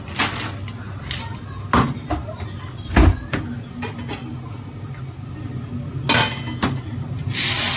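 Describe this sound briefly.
Kitchen handling sounds: scattered knocks and clinks of dishes and utensils.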